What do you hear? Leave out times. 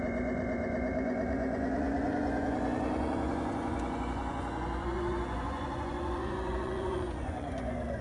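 Simulated diesel truck engine sound played through the Tamiya King Hauler RC truck's ESP32 sound controller, rising and falling in pitch as the throttle is opened and eased off, several times over.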